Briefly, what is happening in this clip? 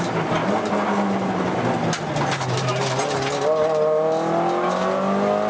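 Volkswagen Golf II GTI 16V's four-cylinder engine heard from inside the cabin at rally pace.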